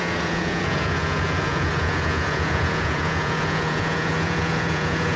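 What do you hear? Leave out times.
Snowmobile engine running at a steady speed while riding.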